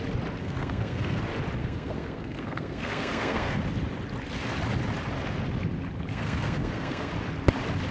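Small lake waves breaking and washing onto a gravel shore, with wind on the microphone and the low steady hum of a distant boat motor. A single sharp click about seven and a half seconds in.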